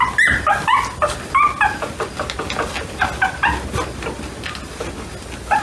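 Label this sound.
puppy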